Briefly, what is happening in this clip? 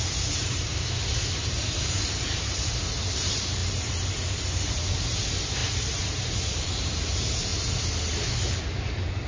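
Compressed-air spray gun hissing steadily as a coat of filler primer is sprayed onto a car body panel.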